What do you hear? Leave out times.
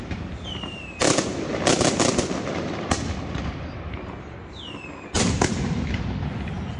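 Mascletà firecrackers going off in a dense, rapid run of loud bangs that merge into a rumbling echo.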